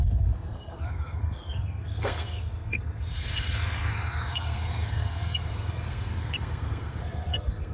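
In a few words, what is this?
RC airplane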